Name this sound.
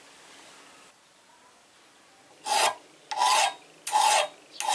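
hand file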